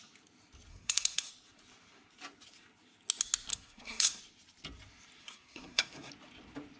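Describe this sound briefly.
Irregular clicks, knocks and rattles of a hand tool and wire connectors being worked onto a new electric-furnace sequencer's terminals, with a few heavier thumps from handling.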